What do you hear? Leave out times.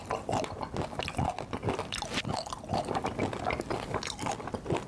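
Close-miked chewing of popping-candy chocolates: wet chewing with a dense, rapid stream of small crunching and crackling clicks.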